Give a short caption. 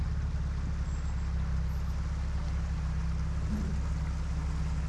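Off-road 4x4's engine running at low speed with a steady low drone as the vehicle crawls over a rocky creek bed.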